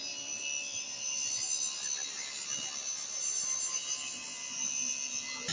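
Abrasive cut-off wheel grinding through a wire-reinforced rubber hydraulic hose, throwing sparks as it cuts the steel braid. The sound is a steady, high-pitched grinding hiss.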